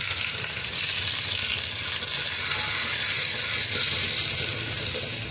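A hot-oil tadka with asafoetida and slit green chillies is poured onto dal and sizzles as it hits the liquid. The sizzle starts suddenly, holds for a few seconds, then slowly dies away.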